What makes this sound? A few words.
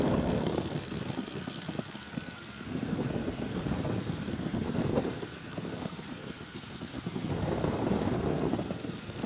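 aircraft engine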